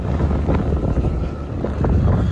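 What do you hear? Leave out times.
Wind buffeting the phone microphone on a moving motorbike, in irregular gusts, with the engine running low underneath.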